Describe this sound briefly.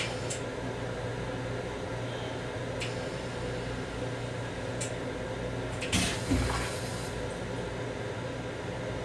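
Steady running hum of a Long Island Rail Road M7 railcar, heard inside its small restroom.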